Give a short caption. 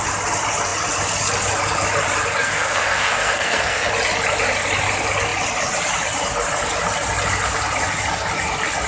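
Ornamental fountain jets splashing into a shallow pool.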